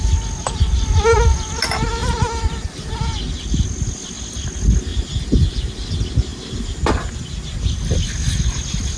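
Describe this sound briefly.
A fly buzzing close by.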